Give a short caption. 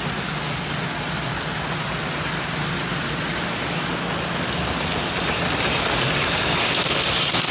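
O gauge model trains running on the layout's track: a steady rolling whir with a low hum underneath.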